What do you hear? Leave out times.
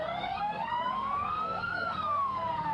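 Several emergency-vehicle sirens wailing at once, each rising and falling slowly and over and over at slightly different pitches.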